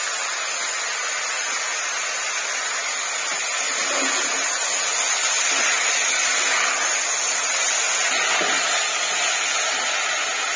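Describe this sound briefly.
Steady rushing hiss of a kitchen stove-top, with the occasional knock and scrape of a steel spoon stirring vegetables in an aluminium pressure cooker.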